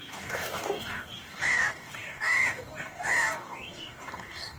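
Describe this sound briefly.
Crows cawing.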